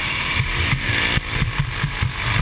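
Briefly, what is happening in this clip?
Modified 196cc GX200-type single-cylinder four-stroke kart engine running hard at racing speed, heard from on board the kart, with gusty wind buffeting on the microphone.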